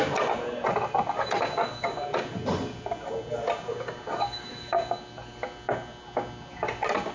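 Irregular plastic clicks and knocks as the cover of an ABB Tmax T6 motor operator is slid and pressed into place on the breaker by hand.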